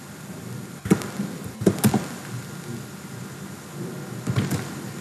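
A few computer keyboard keystrokes, in two short clusters: about half a second in, and again near the end, over faint room hiss.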